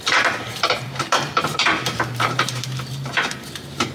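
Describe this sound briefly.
Metal clinks and knocks as a suspension bolt is lined up and worked by hand into the lower control arm mounting.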